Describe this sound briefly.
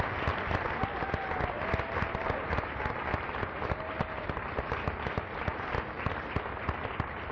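Audience applauding steadily, dense clapping throughout, with a few voices calling out over it.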